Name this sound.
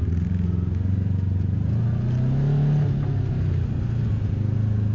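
UTV engine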